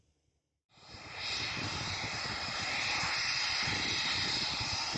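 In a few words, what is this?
jet engine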